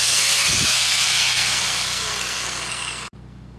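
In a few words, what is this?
power tool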